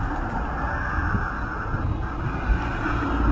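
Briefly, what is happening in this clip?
Steady outdoor traffic noise with low rumbling gusts on the microphone.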